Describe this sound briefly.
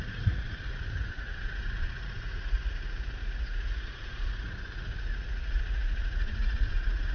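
Kawasaki D-Tracker 250's single-cylinder four-stroke engine pulling away and speeding up.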